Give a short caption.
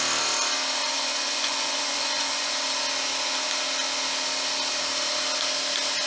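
Vertical milling machine running.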